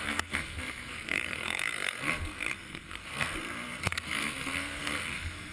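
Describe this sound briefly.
Kawasaki KX450F single-cylinder four-stroke dirt bike engine, heard from on the bike, revving hard and easing off over and over as the throttle is worked around a motocross track.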